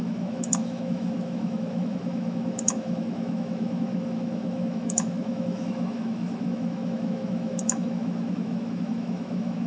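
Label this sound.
computer mouse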